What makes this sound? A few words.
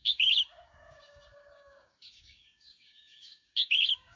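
bulbul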